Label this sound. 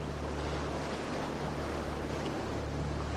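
wind and surf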